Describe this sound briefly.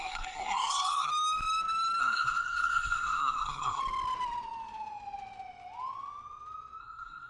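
Ambulance siren sounding a wail as the medic unit leaves on an emergency call.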